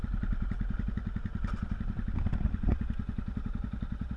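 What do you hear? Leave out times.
Yamaha XT660X single-cylinder engine idling through aftermarket Leo Vince exhausts.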